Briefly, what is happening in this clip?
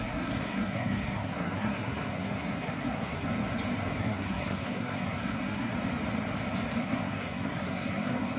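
Steady mechanical hum with a light hiss in a kitchen while a vegetable and chicken-liver stir-fry cooks on the stove.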